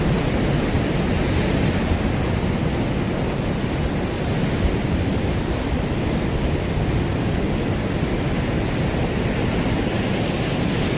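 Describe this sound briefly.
Steady noise of surf breaking on a rocky, pebbly shore, mixed with wind rumbling on the microphone.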